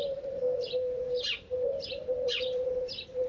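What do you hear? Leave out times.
Small songbirds chirping and twittering in quick, dense runs, over a pigeon cooing low and continuously.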